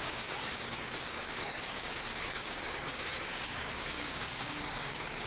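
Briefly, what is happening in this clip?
Steady rain falling on a flooded street.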